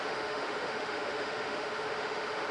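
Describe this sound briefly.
A fire engine's engine running steadily, a constant drone with several held tones over a hiss.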